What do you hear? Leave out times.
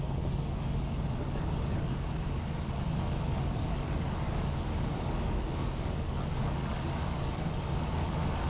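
Helicopter in flight: a steady, unbroken drone with a strong low hum.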